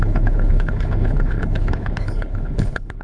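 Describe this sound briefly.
Truck engine idling steadily, a deep even hum heard from inside the cab.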